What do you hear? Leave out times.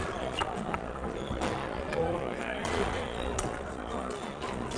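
Badminton rally: sharp racket strikes on the shuttlecock and footfalls on the court floor, with hits from neighbouring courts and hall chatter behind.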